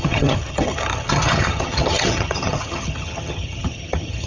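Picture book being handled and its page turned: scattered soft taps and rustles, with one sharper tap about two seconds in.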